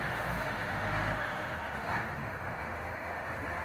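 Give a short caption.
Mack R686ST dump truck's diesel engine idling.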